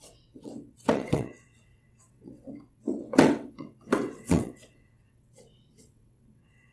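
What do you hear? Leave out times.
Wooden toy train track pieces knocking and clacking together as they are handled, fitted together and set down on a table, in irregular single and double knocks.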